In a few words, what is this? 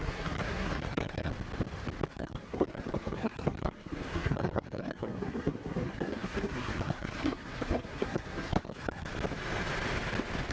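wind noise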